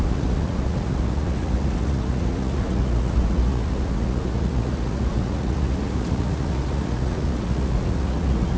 ivy leaves fluttering in the wind
the city, the country & me: january 3, 2014